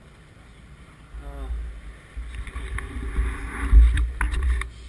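Uneven low rumble of wind and movement on a helmet-mounted camera's microphone, starting about one and a half seconds in and loudest near the middle, with a few knocks in the second half.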